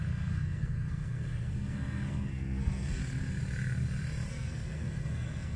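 Steady low rumble of road traffic, with a motor vehicle's engine note passing about two seconds in.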